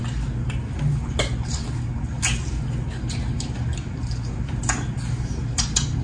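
Close-miked eating of fresh fruit: irregular crisp mouth clicks and smacks, about a dozen, over a steady low hum.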